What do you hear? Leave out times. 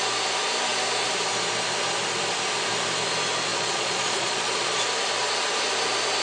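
Table saw running steadily while ripping a block of white carving wood lengthwise.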